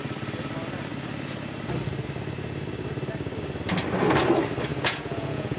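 An engine idling steadily, with an even rhythm. A few sharp clicks and clatter sound about four and five seconds in.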